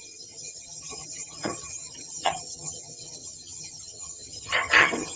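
Milk being poured from a packet into a nonstick kadai, a faint pouring sound in the first couple of seconds. A short knock or rustle comes about five seconds in, over a steady background hiss and hum.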